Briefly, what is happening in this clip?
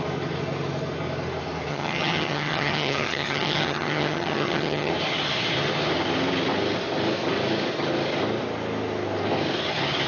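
Pickup truck engine running hard on a chassis dyno while spray paint is sprayed into its air intake as fuel.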